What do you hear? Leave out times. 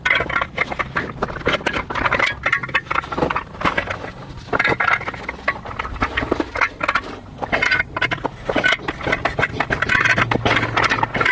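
Steel adjustable wrenches clinking and scraping against the steel flighting of an auger bit as its bent ears are levered back into shape: irregular sharp metallic clicks and knocks throughout.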